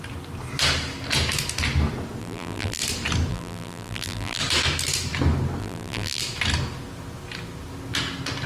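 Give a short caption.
Hand ratchet working the cylinder head bolts of an ATV engine.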